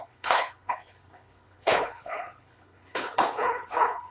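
Gloved punches landing during light sparring: sharp slaps, three near the start, one about two seconds in and two close together a little after three seconds, with short grunts in between.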